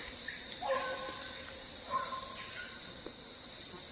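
Steady high-pitched insect chorus of crickets and cicadas in tropical forest, with a few faint, distant calls from hunting dogs baying as they work through the woods.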